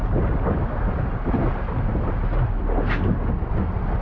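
Wind buffeting the microphone with a low rumble, over the rush of sea water along the boat's side; a short sharp knock about three seconds in.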